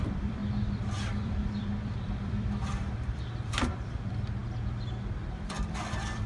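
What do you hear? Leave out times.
Steel-braided engine oil dipstick sliding in and out of its tube.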